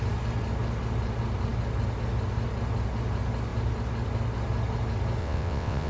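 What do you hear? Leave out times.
Heavy truck's straight-six diesel engine idling steadily.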